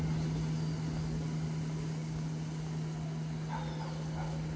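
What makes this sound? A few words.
machine hum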